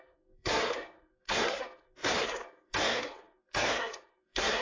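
Glock 21 Gen 3 pistol firing .45 ACP in a steady string of seven shots, about one every 0.8 seconds, each report ringing out briefly before the next.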